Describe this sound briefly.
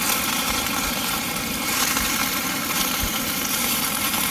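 Steak, potatoes and jalapeños sizzling steadily in a small non-stick camp frying pan over a canister stove, with now and then a knife scraping and tapping in the pan as the food is turned.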